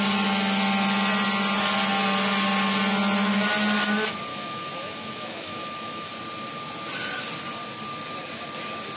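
Computerised sole-pattern cutting machine with twin cutting heads running loudly with a steady hum, then stopping abruptly about three and a half seconds in. A quieter steady whine stays on afterwards, with a brief hiss about six and a half seconds in.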